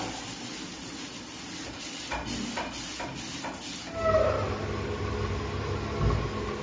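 Soup cooking in a pan on a gas stove: a steady hiss of steam and sizzling, with a few sharp clinks of utensils in the first half. About four seconds in, it gives way to a steadier, lower rush from the pan on the burner.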